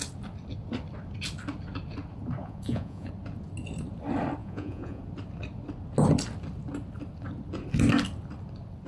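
Close-miked eating of glass noodles (funchoza): wet chewing and mouth clicks, with a fork clinking and scraping on the plate as noodles are twirled. Two louder knocks come about six and eight seconds in.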